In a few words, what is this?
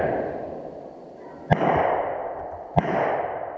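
gunshot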